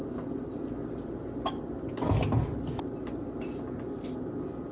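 Two dull knocks about two seconds in, a quarter of a second apart, from kitchen items handled while seasoning chicken in a bowl, over a steady low hum.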